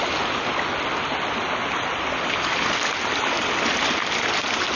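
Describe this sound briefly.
Steady rushing, splashing water, with scattered sharp splashes and drips through it.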